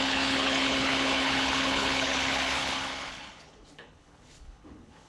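Electric hammer drill running steadily as it bores into the wall, then winding down and stopping a little over two and a half seconds in.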